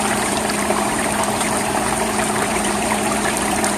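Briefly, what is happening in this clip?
Steady rain falling on an asphalt-shingle roof and gutter: a continuous hiss of water with many small drop ticks and a few louder drips.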